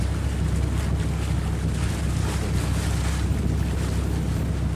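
Steady wind rumble on the microphone over the wash of sea and surf, with a wooden fishing boat running under power through the waves.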